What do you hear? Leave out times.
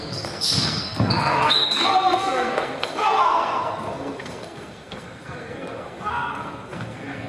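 Futsal players shouting to each other in an echoing sports hall, with the ball being kicked and bouncing on the wooden floor.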